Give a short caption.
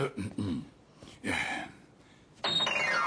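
A man clears his throat.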